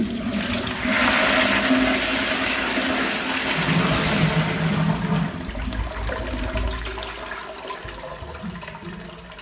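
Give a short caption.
High-level toilet with a Dauntless cistern flushing: a couple of clunks as the flush is worked.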